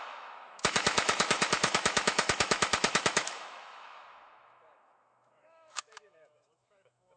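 German MP18 9mm submachine gun firing full-auto: the last two shots of a burst right at the start, then a single long burst of about two and a half seconds at roughly ten shots a second. The report echoes and dies away after the burst, and two faint clicks come near the end.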